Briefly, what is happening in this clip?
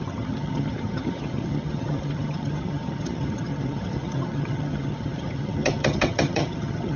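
Curry simmering in a frying pan on a gas hob under a steady background hum.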